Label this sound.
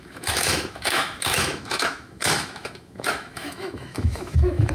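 toy blaster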